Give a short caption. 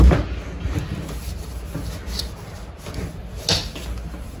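Household knocks with no speech.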